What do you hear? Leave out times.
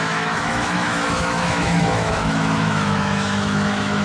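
Drag-race cars, a 1969 Chevy Nova against a Ford Mustang, launched and running at full throttle down the strip.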